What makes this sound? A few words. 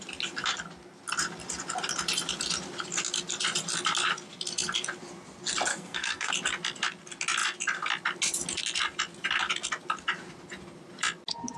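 scissors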